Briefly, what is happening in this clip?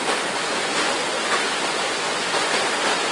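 Bigăr waterfall: many thin streams of water falling from a moss-covered rock dome into a fast-flowing river, a steady rushing splash with small spatters through it.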